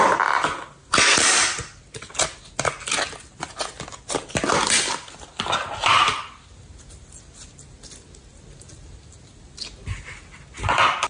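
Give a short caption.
Plastic slime tubs being handled and opened by hand, their lids clicking and snapping, with crackly squishing as the slime is lifted out and pressed between the fingers. The sounds come in irregular bursts with a few sharp clicks between quiet stretches.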